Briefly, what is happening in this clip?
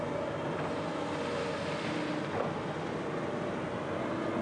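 A JCB crawler excavator's diesel engine runs steadily under load while its bucket digs into the hillside soil.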